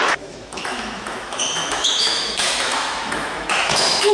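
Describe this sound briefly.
Table tennis rally: the ball clicks back and forth off the bats and the table, with players' shouts and voices in a large hall.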